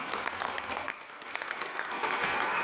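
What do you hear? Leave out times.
Applause from members in a debating chamber.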